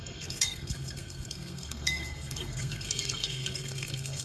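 A metal fork stirring a thin vinegar-and-soy-sauce marinade in a bowl: quick light clinks and scrapes of the fork against the bowl, a few short rings, and liquid swishing.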